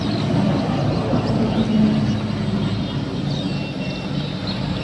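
A motor engine running steadily with a low drone that swells a little about two seconds in.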